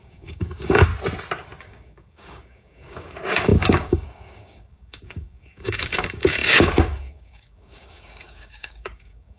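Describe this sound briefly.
Plastic helmet light and rail being handled, with scattered small clicks and scrapes.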